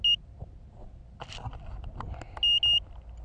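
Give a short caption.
A crashed FPV racing quadcopter's buzzer beeping.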